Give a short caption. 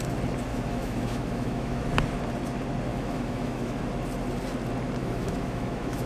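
Steady low machine hum from kitchen equipment.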